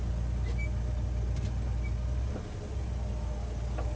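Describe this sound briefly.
Plastic toys cracking and snapping as a car tyre rolls over and crushes them, in several separate bouts of crackling, over the steady low hum of the car's engine idling.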